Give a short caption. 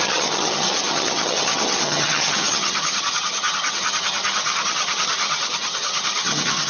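Graphite pencil shading on paper: quick back-and-forth strokes making a steady scratchy rasp.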